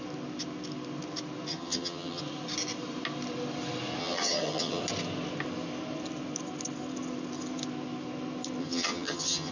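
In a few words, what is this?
toy motor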